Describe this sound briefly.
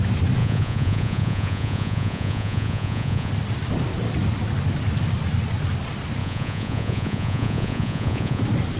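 Heavy rain falling steadily, with low thunder rumbling underneath that swells and fades several times.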